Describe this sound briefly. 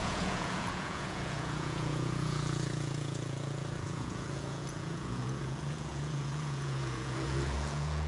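Road traffic: a run of motor vehicles passing close by one after another, engines swelling and fading.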